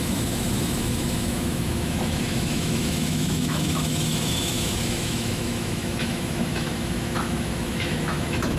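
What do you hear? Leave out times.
Steady background noise with a few light clicks and knocks.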